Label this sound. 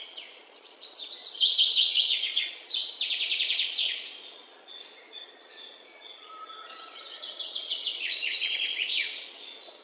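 bird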